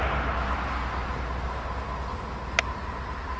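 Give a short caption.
A rushing background noise fading away over a steady low hum.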